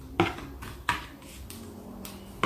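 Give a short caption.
Scissors cutting cardboard that is hard to cut: about five separate sharp snips at uneven intervals.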